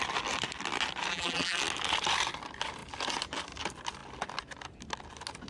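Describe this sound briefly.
Plastic fishing-lure packaging crinkling and crackling as it is cut open and handled, with many sharp clicks, in two busy stretches.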